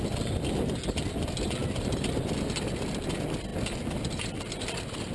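Wind buffeting the microphone of a camera mounted on a harness-racing sulky, a steady low rumble, with the racehorse's hoofbeats on the dirt track underneath.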